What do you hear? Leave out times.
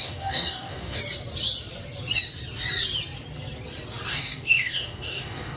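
Caged parrots squawking.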